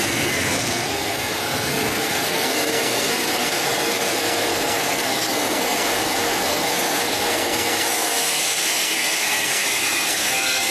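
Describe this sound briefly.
Steady loud machinery noise of a metal fabrication workshop.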